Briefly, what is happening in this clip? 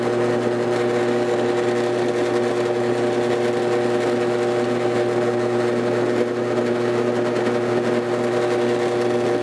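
Drill press motor running at a steady speed, spinning a roll crimper as it is fed down onto a 12-gauge shotshell hull to roll-crimp the mouth; a loud, even mechanical hum.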